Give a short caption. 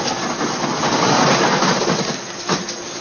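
Fingers handling grosgrain ribbon as a bow is pinched and gathered at its centre.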